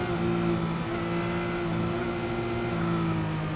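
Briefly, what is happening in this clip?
2021 Yamaha MT-09's 890 cc three-cylinder CP3 engine under hard riding.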